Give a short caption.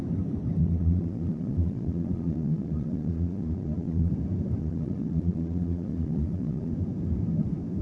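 Jet airliner's engines at takeoff power, heard inside the cabin during the takeoff roll.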